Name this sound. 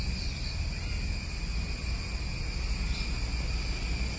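insects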